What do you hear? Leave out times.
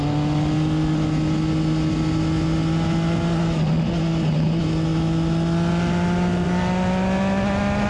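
A Triumph Street Triple 675R's inline three-cylinder engine with a modified exhaust, running under way at speed over wind rush.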